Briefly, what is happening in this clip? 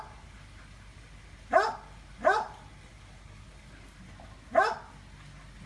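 A dog barking at a monitor lizard: about a dozen short barks, singly or in twos and threes.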